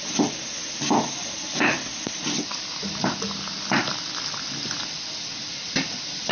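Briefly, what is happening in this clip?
A knife chopping on a wooden cutting board: about ten sharp, irregular knocks.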